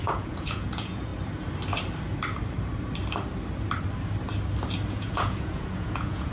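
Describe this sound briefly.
Spatula scraping out a small bowl over a saucepan, making irregular light clicks and scrapes, over a faint steady low hum.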